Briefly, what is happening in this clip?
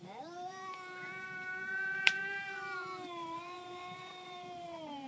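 Cats yowling at each other in a territorial standoff with an intruding cat.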